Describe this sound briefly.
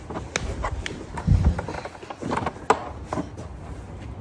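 Toddler tapping and rubbing a pen on a children's writing pad.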